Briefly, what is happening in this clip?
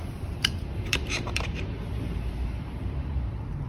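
A flathead screwdriver tip scraping and clicking against steel lock-washer tabs on a motorbike engine as they are pried up against their nuts. There are a handful of short clicks and scrapes.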